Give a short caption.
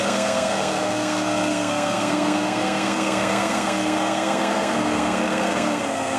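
Mud bog trucks' big engines revving hard under full throttle.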